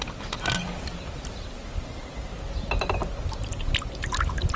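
Water poured from a leather-covered canteen into a glass tumbler, a quiet trickle, with a sharp click about three seconds in and small clinks after it.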